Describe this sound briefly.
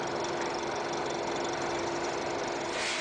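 Detroit Diesel Series 50 four-cylinder diesel of a 1996 NovaBUS RTS transit bus idling. A steady whine rides over it.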